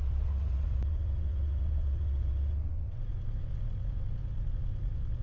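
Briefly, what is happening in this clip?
Kubota KX057-5 mini excavator's diesel engine running at working revs.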